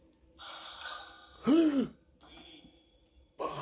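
Spirit box scanning radio frequencies: a stretch of hiss with thin tones about half a second in, then one short voice-like fragment about one and a half seconds in, over a faint steady hum.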